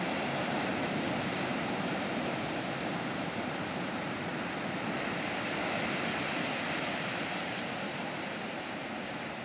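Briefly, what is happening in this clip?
Pacific Ocean surf breaking and washing up a sandy beach: a steady rush of water that swells and eases.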